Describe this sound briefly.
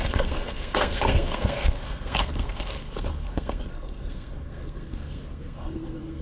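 Clear plastic shrink-wrap torn and crinkled off a trading-card box, with crackles and a few sharp clicks.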